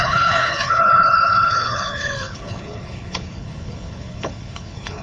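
A rooster crows once, a long call of about two and a half seconds that is held steady in the middle and falls away at the end. A few faint clicks follow.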